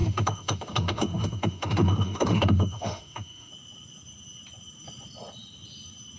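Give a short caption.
A freshly caught fish thrashing on the wooden floor of a small boat.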